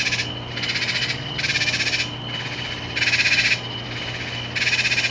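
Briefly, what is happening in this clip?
Backyard night chorus of calling animals.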